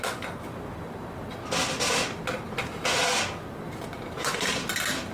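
Metal parts of a Weber Jumbo Joe charcoal grill clinking and tapping against its thin metal ash pan during hand assembly: scattered sharp clinks, with a couple of longer scraping sounds in the middle.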